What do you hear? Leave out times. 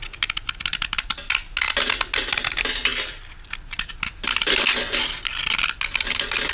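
Utility-knife blade cutting into a brittle bar, with crisp crackling and scraping as it crumbles.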